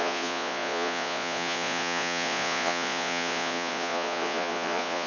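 Steady rush of a shallow creek running over rocks, with a faint low hum in the middle and a single click about three seconds in.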